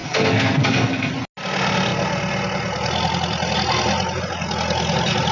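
A crash of breaking masonry and falling debris for about a second, then, after a short gap, a backhoe loader's diesel engine running steadily.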